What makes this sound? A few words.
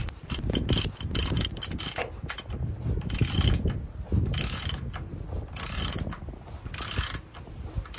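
ratchet wrench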